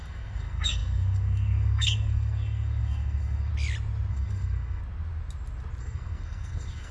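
Three short, sharp bird calls in the first half, over a steady low rumble that swells and then eases off.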